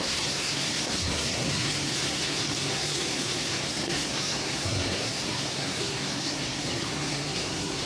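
Sliced onions sizzling steadily in hot oil in a pan as they fry to brown, with a single click about three and a half seconds in.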